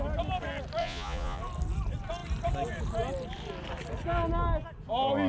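Men's voices talking and calling in the background, over a low rumble on a body-worn microphone; a louder call comes near the end.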